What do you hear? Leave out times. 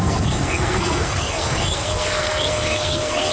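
Small birds chirping in many short rising calls over a low rumble.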